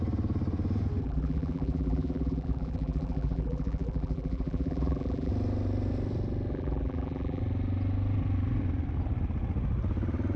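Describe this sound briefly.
Motor vehicle engine running continuously.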